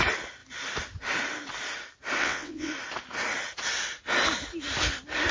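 A person breathing hard, with quick, repeated breaths about every half second to a second. Some breaths carry a faint voiced catch, like out-of-breath panting after an uphill walk.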